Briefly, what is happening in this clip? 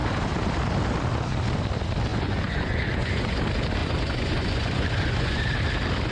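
Onboard sound of a rental kart lapping at racing speed: its engine runs hard and loud without a break.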